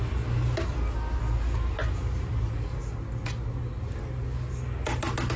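Metal spoon clinking and scraping against an aluminium baking pan while spreading sauce: a few single clicks, then a quick run of four near the end, over a steady low hum.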